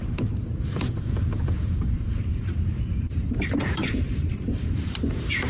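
Small clicks and knocks from handling fishing gear in a kayak, scattered through, with the loudest cluster about four seconds in and another near the end, over a steady low rumble and a constant thin high hum.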